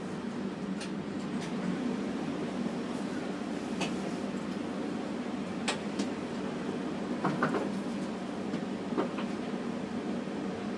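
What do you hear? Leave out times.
Steady hum and hiss of an airport people-mover train standing at a station with its doors open, with a few faint clicks.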